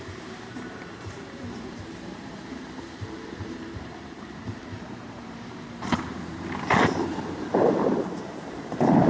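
Bellagio fountain's water shooters firing: a sharp crack about six and a half seconds in, then two short rushing bursts of water a second or so apart, over a steady low background.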